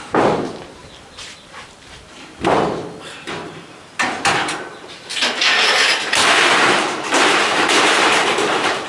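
Scrap iron pieces banging and scraping against a van's steel roof rack as they are hoisted up and loaded. A sharp bang comes just under half a second in and another about two and a half seconds in, followed by a longer stretch of scraping with several clanks.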